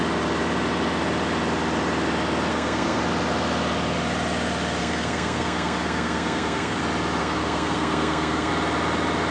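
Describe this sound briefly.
Single-engine light aircraft's piston engine and propeller running steadily in cruise, heard inside the cabin as a loud, even drone.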